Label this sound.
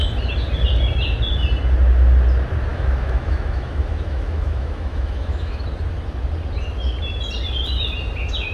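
wind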